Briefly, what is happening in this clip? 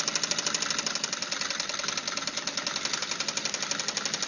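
Industrial direct-drive sewing machine, adapted for quilting, stitching steadily during free-motion quilting: a rapid, even rhythm of needle strokes.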